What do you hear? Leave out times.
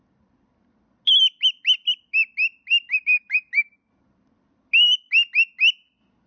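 Cockatiel calling right at the phone's microphone. First come short bouts of scratchy chatter.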